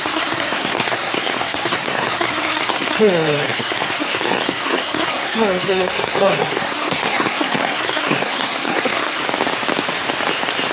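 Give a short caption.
Steady rain falling on forest leaves: a constant hiss dotted with many small drop ticks.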